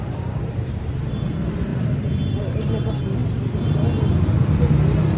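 Street ambience: motor traffic with indistinct voices of people nearby, getting louder in the second half.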